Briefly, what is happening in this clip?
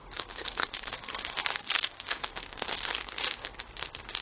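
Plastic bag of Haribo Goldbären gummy bears crinkling as it is handled.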